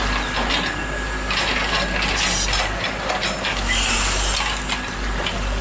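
Radio-controlled model excavators working in sand: steady mechanical whirring from their drive and pump motors, with repeated clicking and rattling of their metal gears and linkages.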